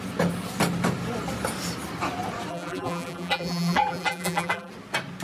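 Sharp metal knocks and clinks of tools and transmission parts being handled and tapped, scattered at first, then a quick run of them about three and a half seconds in, over a steady low hum.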